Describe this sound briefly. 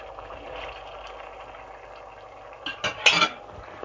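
Metal slotted spatula clinking and scraping against a stainless steel pan of fish curry, which sizzles softly, the sizzle fading as it settles.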